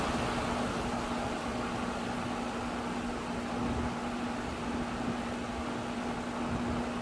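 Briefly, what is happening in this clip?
Electric fan running on a homemade TRIAC phase-control speed controller: a rush of air from the blades over a steady motor hum.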